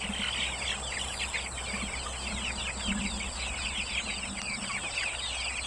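A brood of baby chicks peeping continuously: many overlapping short, high, downward cheeps.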